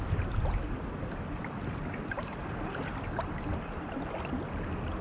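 Homemade 15 cm wing-bait (crawler-type) topwater lure being reeled across choppy water, making faint scattered 'poko poko' plops under wind and lapping waves.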